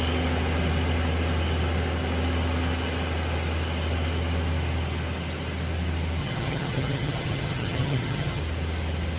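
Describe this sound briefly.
Diesel engine of a loaded LPG tanker truck pulling away up the road.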